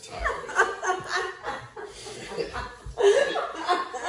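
A woman laughing and chuckling in short bursts, with a few dull low thumps.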